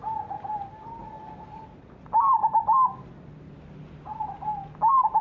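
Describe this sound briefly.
Crossbred zebra dove (perkutut) cooing.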